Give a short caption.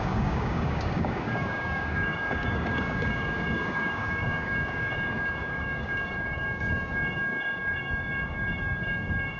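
A light rail train rumbling along the track with wheel and rail noise.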